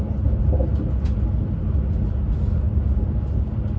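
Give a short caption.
Steady low rumble of an ICE high-speed train heard from inside the passenger car.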